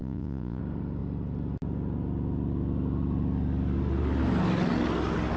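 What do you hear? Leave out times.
Highway traffic.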